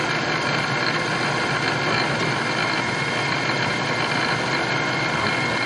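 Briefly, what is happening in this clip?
CNC knee mill with its spindle running while the cutter engraves letters into a graphite block: a steady machine whir carrying several steady high tones.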